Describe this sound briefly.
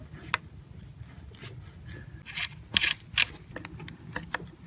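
Scattered plastic clicks, scrapes and rustles of gloved hands seating ignition coil packs on a Honda V6, with a steady low hum underneath.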